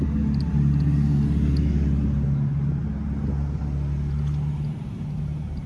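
An engine running with a steady low hum, loudest a second or two in and then slowly fading.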